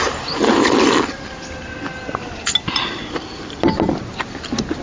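Soup slurped from a bowl, then the bowl set down on a wooden table with two sharp clinks about four seconds in.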